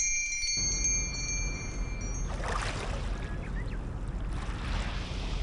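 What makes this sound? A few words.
wind chime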